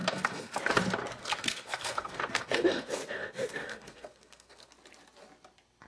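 Scuffle: a rapid flurry of knocks and clattering, with a brief cry about three seconds in, dying away after about four seconds.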